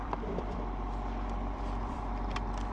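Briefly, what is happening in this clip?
Snowcat engine running, a steady low drone, with a few light knocks.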